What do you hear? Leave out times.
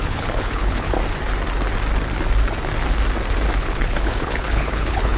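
Steady street noise in heavy snowfall under a low, uneven rumble.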